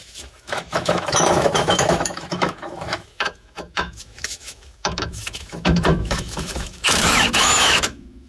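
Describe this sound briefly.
Socket tool undoing the two 17 mm strut-to-knuckle bolts on a Nissan Micra K11's front suspension, and the bolts being pulled out: irregular bursts of metallic clunking and rattling, with clicks and tool clatter between them.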